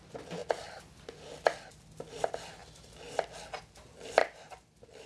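Kitchen knife slicing an onion into thin slices on a wooden cutting board. Each cut ends in a sharp knock of the blade on the board, coming unevenly at roughly one or two a second.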